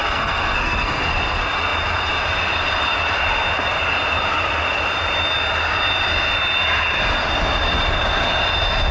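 Hawker Hunter T7's Rolls-Royce Avon turbojet running at taxi power: a steady high whine over a jet rush, getting a little louder near the end as the jet comes closer.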